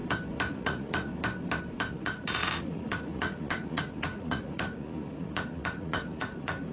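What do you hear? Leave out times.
Hand hammer tapping hot round steel bar on an anvil.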